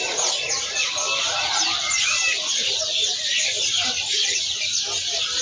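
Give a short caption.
Many caged songbirds chirping and singing at once: a dense, unbroken chorus of quick, high chirps.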